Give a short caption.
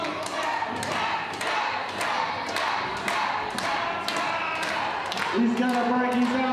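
Wrestling crowd in a hall shouting and calling out over a run of sharp thuds.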